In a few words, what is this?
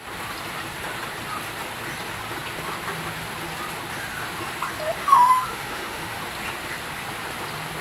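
butcherbird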